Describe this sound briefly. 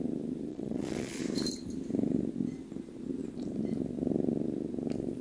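Tabby kitten purring steadily, a low, fine-grained rumble that swells and fades in a slow rhythm: a contented purr.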